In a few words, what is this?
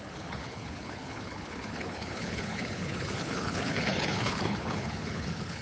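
street traffic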